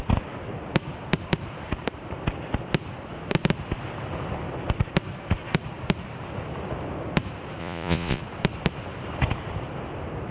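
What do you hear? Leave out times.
Aerial fireworks display.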